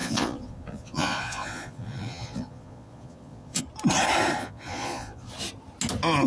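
A man breathing hard and grunting with effort in short bursts, two of them dropping in pitch like groans. A few sharp clicks come from his screwdriver and the small plastic clip he is forcing into place on the fuel pump.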